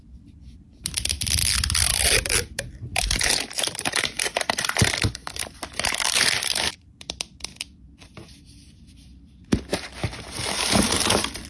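Plastic wrapper being torn and peeled off an L.O.L. Surprise toy ball, heard close up as several stretches of crackling and crinkling with a short pause between them. A twinkling chime tune starts near the end.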